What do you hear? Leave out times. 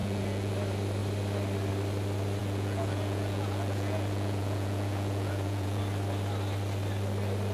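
Steady drone of a propeller aircraft's engines heard from inside the cabin, a constant low hum that holds the same pitch throughout.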